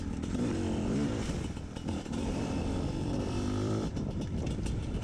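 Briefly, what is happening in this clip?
Gas Gas EC 250 two-stroke enduro motorcycle being ridden, heard close up from the rider. Its revs climb and fall again and again as the throttle is opened and closed, with a couple of brief lifts off the throttle.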